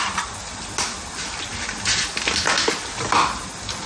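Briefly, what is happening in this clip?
A table knife scraping and clicking against a small cup as spinach and cream-cheese filling is scooped out.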